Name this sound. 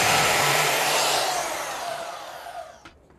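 bandsaw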